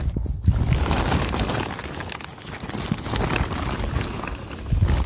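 Woven plastic bulk feed bag crinkling and rustling as it is pulled open and handled. The dense crackle starts about half a second in.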